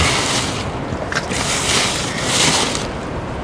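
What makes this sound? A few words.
hand quern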